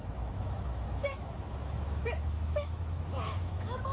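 Low rumble of a passing road vehicle, swelling from about half a second in and easing off near the end, with a few brief faint blips over it.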